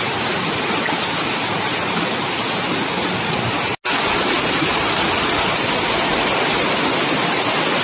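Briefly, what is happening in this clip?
Heavy typhoon rain with wind, a steady rushing noise.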